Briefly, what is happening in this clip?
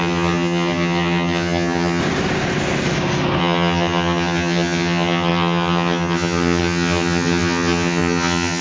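Yak-52's nine-cylinder M-14P radial engine and propeller running loud and steady, heard from inside the cockpit.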